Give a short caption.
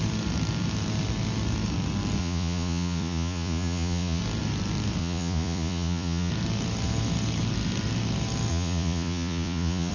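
Engine-driven brush cutter running steadily while cutting grass, its engine pitch wavering slightly up and down as it works.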